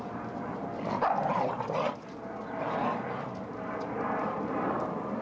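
Dalmatians vocalising as they play-fight, with a loud burst of barking about one and a half seconds in and rougher, quieter vocalising after it.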